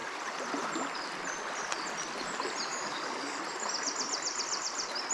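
Water of a small river running over stones as a steady rush, with a songbird chirping high above it and a rapid trill of repeated notes about three and a half seconds in.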